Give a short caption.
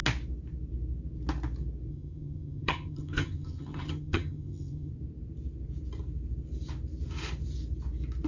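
Scattered light clicks and scrapes of a metal pick prying the round rubber feet off the aluminium underside of an Apple keyboard. A low steady hum runs underneath.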